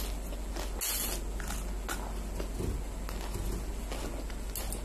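Crisp raw salad being chewed and a metal fork picking at it on a plate: scattered crunches and small clicks, the loudest about a second in and another near two seconds.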